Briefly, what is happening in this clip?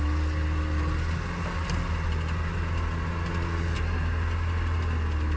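Motor vehicle engine running under way, a loud steady low drone with the engine note rising and falling several times as it drives.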